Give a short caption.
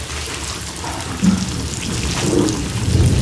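Floured chicken frying in hot oil, a steady rain-like sizzle, with soft hand-in-flour rustling.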